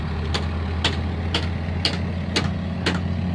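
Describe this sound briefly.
An engine running steadily.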